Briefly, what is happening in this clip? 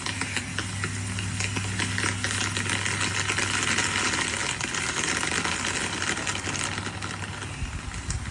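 Steady rain falling, an even hiss full of fine crackle, with a low steady hum underneath.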